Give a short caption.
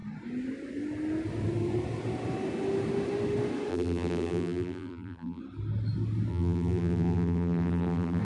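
Cars driving past on a road with their engines accelerating.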